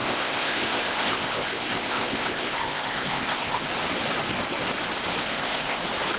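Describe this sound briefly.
Water pouring over a small weir into a channel, a steady loud rushing and churning, the flow high with snowmelt.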